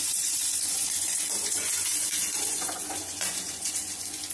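Small mourola fish frying in hot mustard oil in a nonstick pan, giving a steady crackling sizzle. A few sharp clicks come from the slotted spoon knocking the pan as the fried fish are lifted out, the loudest about three and a half seconds in.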